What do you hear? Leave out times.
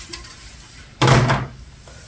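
LEGO road and sidewalk plates being pulled off a baseplate layout and set down by hand: a handful of short plastic knocks and clatters.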